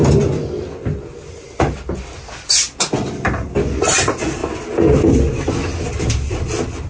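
Thin stainless steel sheet being handled and flexed, wobbling with a short metallic ring at the start and again about four and a half seconds in, between lighter knocks and clicks.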